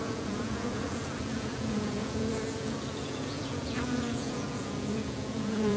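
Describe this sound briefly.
Honeybees buzzing over an open hive: a dense, steady hum of many bees whose pitch wavers as they fly around the exposed honey frames.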